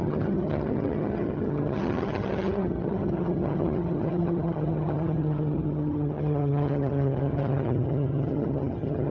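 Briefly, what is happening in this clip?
Superbike engine running hard at high revs over heavy wind noise. Its pitch glides slowly up and down, with a few sudden jumps.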